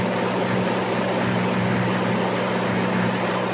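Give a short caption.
Oliver farm tractor engine running steadily while mowing hay with a mower.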